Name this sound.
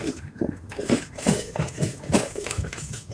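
footsteps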